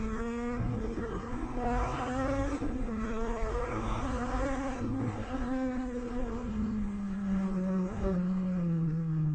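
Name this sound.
car engine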